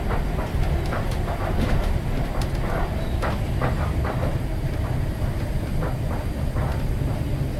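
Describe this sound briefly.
Inside a British Rail Class 317 electric multiple unit on the move: a steady low rumble of the wheels on the track, with scattered clicks and knocks throughout.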